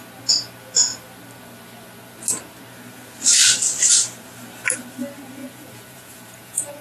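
Computer mouse and keyboard clicks, single sharp clicks scattered a second or so apart, over a faint steady low hum.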